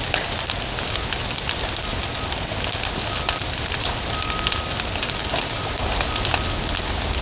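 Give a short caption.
Gasoline-lit brush-pile fire crackling, with scattered sharp pops.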